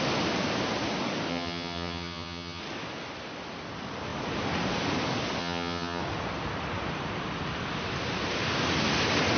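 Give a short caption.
Small waves breaking and washing up a pebble beach. The sound swells and fades in slow surges.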